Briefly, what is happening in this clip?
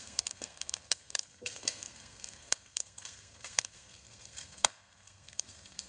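Hinge wood of a poplar (aspen) cracking in many sharp, irregular snaps and pops as the tree leans further over.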